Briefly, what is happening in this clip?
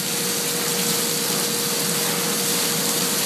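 Hot carnauba wax solution gushing and splashing down in a foamy cascade from an NS Bubblizer applicator in a car-wash tunnel.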